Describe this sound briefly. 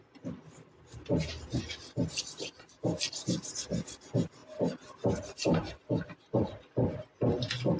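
Rusty iron blacksmith tongs being scrubbed in a tub of liquid.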